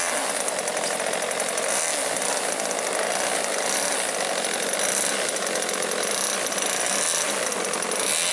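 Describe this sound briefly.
MVVS 26cc two-stroke petrol engine in a Yak 54 RC model, running on the ground with its propeller turning.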